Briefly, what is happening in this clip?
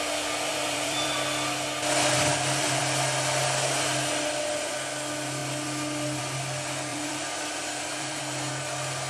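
CNC rotary wood router with its high-speed spindle running and carving a wooden pillar blank on the lathe-style axis: a steady whine and rush.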